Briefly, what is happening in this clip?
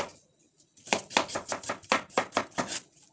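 Broad kitchen knife chopping apple and carrot on a wooden cutting board.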